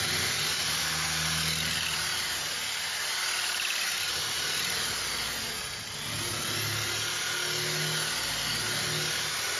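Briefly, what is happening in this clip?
Corded electric drill fitted with a flap disc, running at speed and grinding rust off sheet steel.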